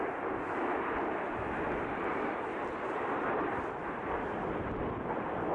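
Formation of Dassault-Dornier Alpha Jets flying overhead: a steady, even rumble of their twin turbofan engines.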